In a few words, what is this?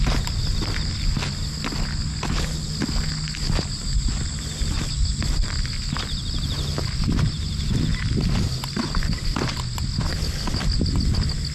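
footsteps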